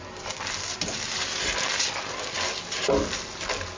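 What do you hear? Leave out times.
Silicone spatula stirring and scraping in a stainless steel pot of bubbling caramelised sugar for honeycomb toffee, with a light sizzle.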